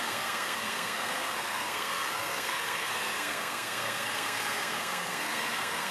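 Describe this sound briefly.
Handheld hair dryer running steadily, blowing over a wet watercolour wash to dry the paint, its whine wavering slightly as it is moved about.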